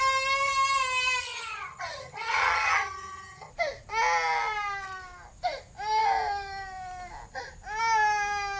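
Baby crying hard: five long, high wails in a row, each about a second long and sagging a little in pitch, with short gasping breaths between them.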